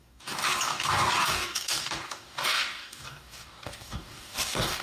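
A wooden board being handled and set on a floor jack's saddle: irregular knocks and scraping, then a few separate sharp knocks near the end.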